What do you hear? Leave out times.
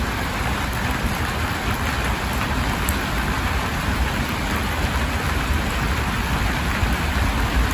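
Steady rain falling on a vegetable garden: an even hiss of drops that keeps up without a break.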